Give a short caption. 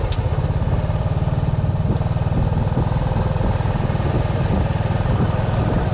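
Steady low rumble of a vehicle on the road.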